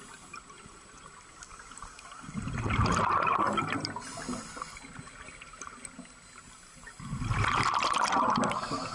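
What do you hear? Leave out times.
Scuba diver breathing underwater through a regulator.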